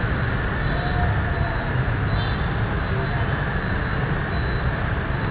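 Steady low ambient rumble, even throughout with no distinct events.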